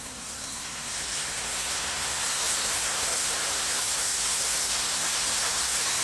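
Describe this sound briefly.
Soy sauce sizzling as it is poured onto fried rice on a hot flat-top griddle.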